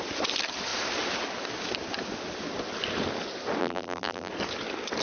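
Ocean surf washing and foaming, with wind buffeting the microphone and a few brief knocks or rustles.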